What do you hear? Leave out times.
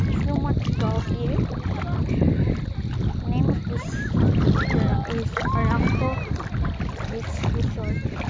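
A steady low rumble of wind buffeting the microphone over shallow sea water, with people's voices talking in the background throughout.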